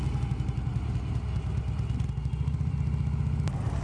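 Harley-Davidson V-twin motorcycle engine running at low speed as the bike rolls slowly, a steady low rumble.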